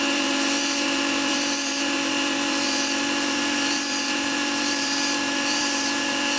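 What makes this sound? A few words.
rotary tool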